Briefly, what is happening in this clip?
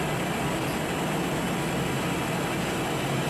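Giddings & Lewis 84 CNC vertical turning lathe running: a loud, steady mechanical hum and hiss with faint steady tones, unbroken throughout.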